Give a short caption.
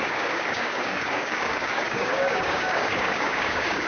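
Audience applauding steadily through a curtain call.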